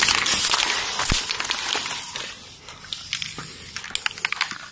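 Crackling, rustling handling noise with many sharp clicks, fading away over the first few seconds and leaving only a few scattered clicks.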